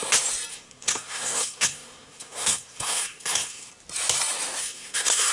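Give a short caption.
A steel shovel and a hand trowel scraping through dry granular fill on a concrete slab: repeated gritty scrapes with sharp clinks of metal on grit and brick.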